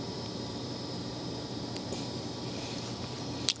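Steady fan-like background hum, with a faint click about two seconds in and a sharper click near the end: fly-tying scissors snipping off the excess partridge feather stem behind the bead.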